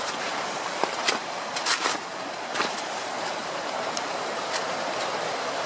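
Shallow river rippling and rushing over stones, the water running low. A few short clicks sound over it.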